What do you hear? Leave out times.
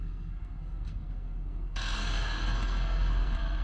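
Truck engine of a side-tipper road train running steadily.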